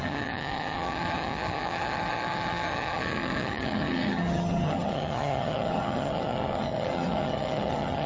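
Sport motorcycle engine held at high, steady revs during a drift. About four and a half seconds in the revs dip sharply and climb straight back, then waver up and down.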